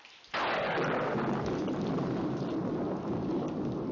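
A sudden thunderclap about half a second in, rolling on as a loud rumble, with rain.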